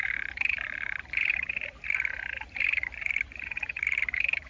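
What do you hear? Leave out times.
A chorus of frogs croaking loudly in a flooded rice paddy, many calls overlapping.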